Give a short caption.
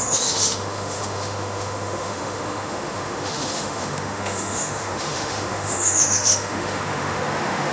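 Small songbirds giving scattered short, high chirps, many of them falling in pitch, over a steady low hum of distant city noise.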